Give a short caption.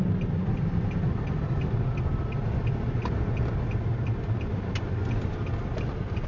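Steady low rumble of a car's engine and tyres on the road, heard from inside the cab while driving.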